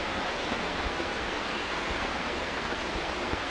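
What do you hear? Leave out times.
Steady, even hiss with no distinct events: the background noise of an old film soundtrack between narration.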